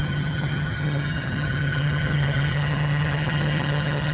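Torqeedo 1003S electric outboard motor running steadily at top speed: a steady low hum with several thin, even high whining tones above it, over the rush of water beneath the inflatable boat.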